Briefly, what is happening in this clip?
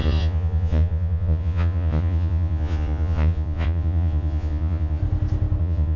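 A UTV side-by-side's engine idling with an even, rapid low pulse and a steady hum.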